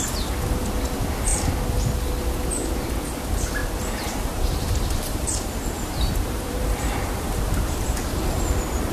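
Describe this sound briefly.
A flock of small birds calling in trees and undergrowth: many short, high, thin calls scattered throughout, over a steady low background rumble.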